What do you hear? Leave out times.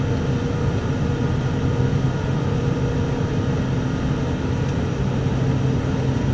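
Turboprop airliner's engine and propeller heard from inside the cabin during the approach: a steady, unchanging drone with a low hum and a few constant higher tones over rushing air noise.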